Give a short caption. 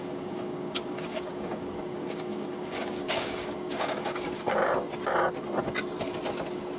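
Plastic 3D-printer filament spools being handled and slid onto plastic pipe axles in a homemade drying rack: scattered light clicks, knocks and scrapes.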